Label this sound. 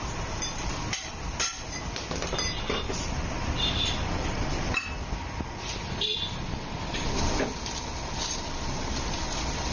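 metal parts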